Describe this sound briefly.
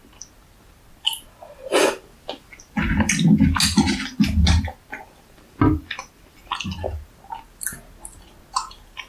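Close-miked chewing and mouth sounds of a person eating tteokbokki rice cakes and fried snacks, with scattered clicks.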